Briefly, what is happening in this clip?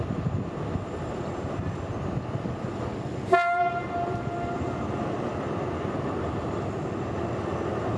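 Distant diesel train running steadily.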